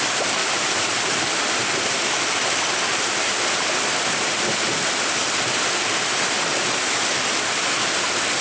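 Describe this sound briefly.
Shallow rocky creek running steadily, water rushing over rocks.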